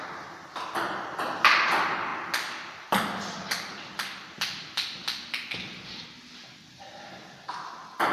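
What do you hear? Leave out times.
Table tennis rallies: the celluloid ball clicking sharply off the paddles and the table, each click with an echo from the hard-walled room.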